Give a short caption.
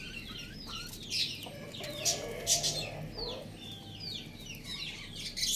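Chickens feeding: soft clucks among many quick, sharp pecking taps.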